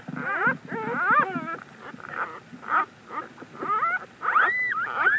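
Very young puppy squealing and crying in a rapid series of short high-pitched calls that rise and fall in pitch.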